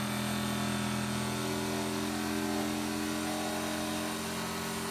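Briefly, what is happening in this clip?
Makita jigsaw running while its blade saws through plywood.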